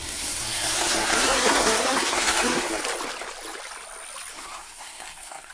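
Water sloshing and trickling, swelling about half a second in and then fading away. A faint high chirping repeats in the second half.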